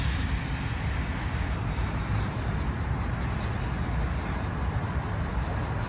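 Steady low rumble of distant city traffic and construction machinery.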